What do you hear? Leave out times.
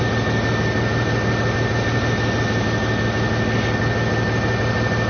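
A 1997 Ford F-150's engine running with its newly reinstalled electric radiator fans blowing, giving a steady rush of air over a low hum.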